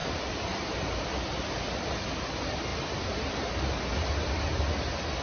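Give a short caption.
Waterfall plunging down a rock face into a full pond: a steady, even rush of falling water.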